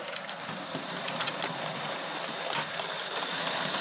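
Hornby OO-gauge GWR 0-4-0 model locomotive running along the layout track, its small DC motor whirring with light clicking from the wheels and track. It grows louder as the train nears, with one sharper click about two-thirds of the way through.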